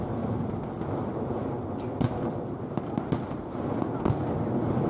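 Fireworks bursting: about six sharp booms and cracks at uneven intervals over steady background noise, with the strongest about two seconds in and a deep boom about four seconds in.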